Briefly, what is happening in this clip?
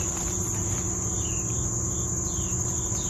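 Outdoor insect drone, a steady high-pitched buzz.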